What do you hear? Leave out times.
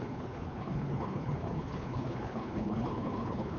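Inside a NABI 40-SFW transit bus under way: its Cummins ISL9 diesel engine runs with a steady low drone under the cabin noise.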